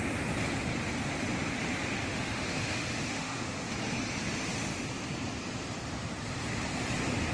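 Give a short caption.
Indian Ocean surf on a sand beach.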